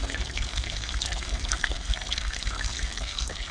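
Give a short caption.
Water pouring steadily over a small weir in a mountain stream: a continuous splashing rush.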